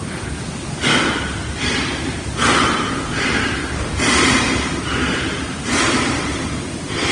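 A man breathing hard with the effort of sit-ups: faint, quick breaths in and out, roughly one a second.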